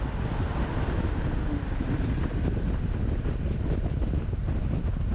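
Heavy wind noise buffeting the microphone of a moving motorcycle, a loud, steady rumble, with the road and engine noise of the ride beneath it.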